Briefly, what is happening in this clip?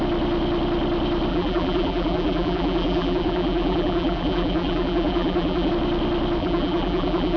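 Volvo D13 inline-six diesel engine running steadily.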